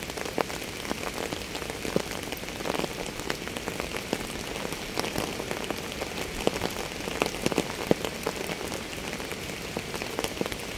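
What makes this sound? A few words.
rain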